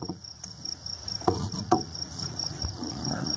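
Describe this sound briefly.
A farrier working on a horse's front hoof.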